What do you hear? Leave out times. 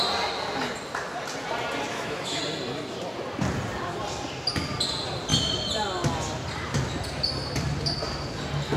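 Basketball game in a gym: a ball bouncing on the hardwood as it is dribbled, sneakers squeaking in short high streaks, and voices of players and spectators echoing in the hall.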